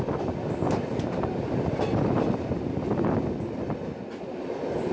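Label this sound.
train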